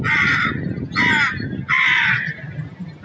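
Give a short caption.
A flock of birds calling over and over.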